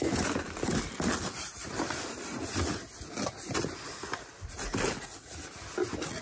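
Cardboard shipping box being opened by hand: the flaps scrape and the plastic packaging bags inside crinkle, in a run of irregular rustles and light knocks.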